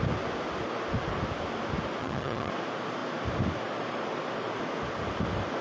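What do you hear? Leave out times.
Steady roadside noise of passing traffic, with wind buffeting the microphone in irregular low gusts.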